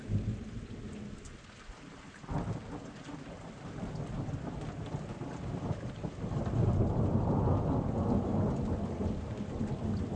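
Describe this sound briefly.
Thunder rolling in long, deep rumbles that swell and fade in waves.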